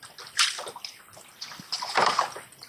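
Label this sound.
water lapping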